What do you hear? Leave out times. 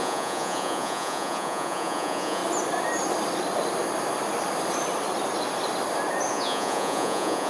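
Outdoor ambience: a steady high-pitched insect chorus over an even background hiss of distant noise, with short bird chirps here and there.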